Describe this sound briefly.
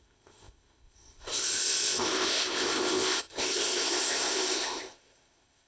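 Cordless drill driver spinning a Panasonic universal hole saw into plasterboard with wood backing behind it.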